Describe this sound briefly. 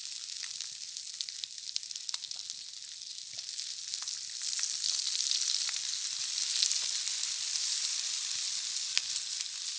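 Masala-coated boiled eggs frying in oil on a hot griddle over a wood fire: a steady sizzle with small crackling pops.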